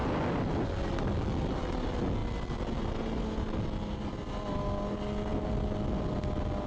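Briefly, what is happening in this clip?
2001 Suzuki GSX-R1000's inline-four engine pulling hard as it climbs in pitch.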